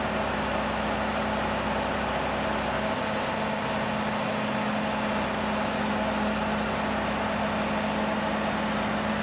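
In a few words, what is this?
engine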